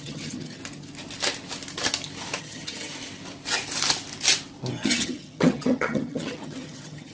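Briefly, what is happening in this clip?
Aluminium foil crinkling and tearing in irregular rustles as it is peeled open by hand from roasted sweet potatoes, with louder bursts of handling now and then.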